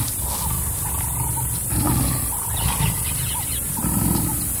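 Lioness growling low on her warthog kill in a few short rumbles about two seconds apart, with faint short repeated high notes in the background.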